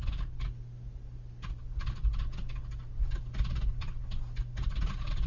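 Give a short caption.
Typing on a computer keyboard.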